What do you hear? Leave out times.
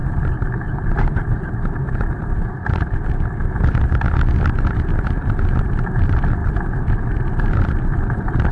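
Steady, loud rushing noise of a bicycle ride picked up by a bike-mounted camera: wind on the microphone and tyres on wet pavement, with scattered small knocks from bumps in the road.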